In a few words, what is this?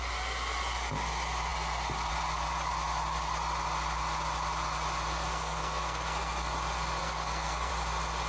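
hair dryer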